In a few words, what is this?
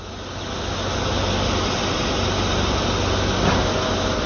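car engine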